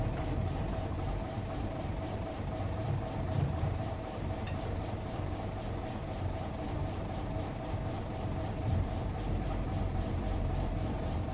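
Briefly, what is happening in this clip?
Guy Arab LUF bus's underfloor diesel engine running steadily at low revs, heard from inside the cab while the bus is slowly manoeuvred.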